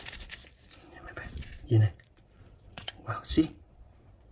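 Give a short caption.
Kitchen handling sounds: metal tongs clicking against a glass bowl and the frying pan, and pumpkin seeds being dropped onto a caramel-coated cake.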